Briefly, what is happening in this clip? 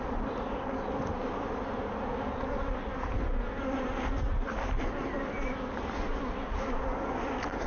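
Honeybees humming from an open hive: the steady drone of many bees on uncovered frames.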